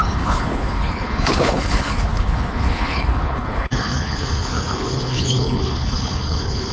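Outdoor riverside ambience with a low rumble and one short call about one and a half seconds in. After an abrupt cut about four seconds in, a steady high-pitched insect chorus rings on.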